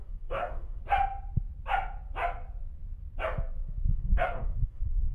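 Young German Shepherd barking: six short barks spread over about four seconds, with low thumps near the end.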